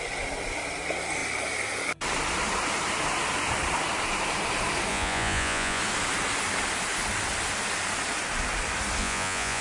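Steady rush of water from a small river cascade, breaking off for an instant about two seconds in.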